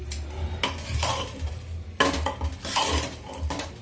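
Steel spoon stirring a thick mix of boiled peas and spices in a pressure cooker pot, with irregular scrapes and clinks of the spoon against the metal.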